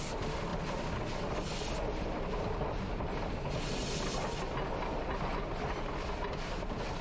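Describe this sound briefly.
Shay geared steam locomotive running along the track, its wheels and drive gear giving a steady loud rumble and clatter. Short bursts of steam hiss come several times.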